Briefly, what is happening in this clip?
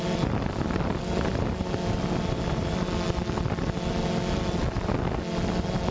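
Multirotor drone's electric motors and propellers humming, heard from the drone itself, with wind rushing over the microphone.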